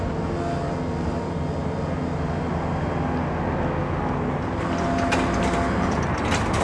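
Class 170 Turbostar diesel multiple unit approaching, its underfloor diesel engines droning steadily. From about halfway through, sharp clicks and clatter of the wheels on the rails join in and it grows slightly louder as the train nears.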